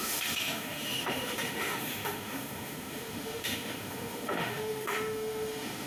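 Light clinks and taps on a ceramic serving plate as fried aloo tikkis are set down on it: a handful of separate strikes, the loudest about five seconds in, followed by a short faint ring.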